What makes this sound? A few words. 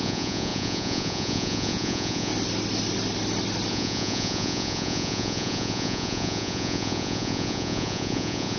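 spray gun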